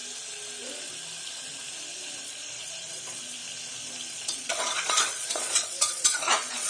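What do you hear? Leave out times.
Spice mixture sizzling in hot oil in a metal pot.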